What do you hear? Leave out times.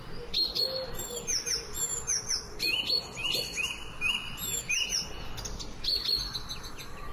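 Several songbirds singing at once: overlapping phrases of quick repeated high notes and short trills, one after another with brief gaps.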